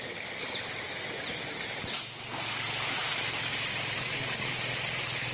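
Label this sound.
chirping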